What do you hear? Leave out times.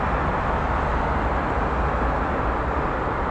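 Busy street ambience: a steady wash of traffic noise with a deep engine drone from nearby vehicles that shifts in pitch now and then.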